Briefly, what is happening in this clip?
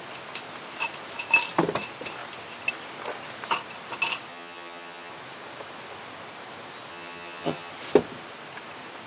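Hard objects being handled: scattered clinks and knocks, a few of them ringing briefly, coming in two clusters.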